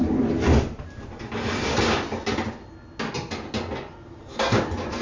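An oven door and metal rack being handled while a covered pot is put into the oven. There are metal knocks and scraping, a loud clank about a second in, and a quick run of rattling clicks a little past the middle.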